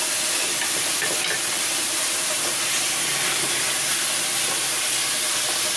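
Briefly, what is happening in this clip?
Raw ground beef sizzling steadily in a hot stainless steel skillet as it is broken up and stirred with a wooden spoon, with a few short knocks.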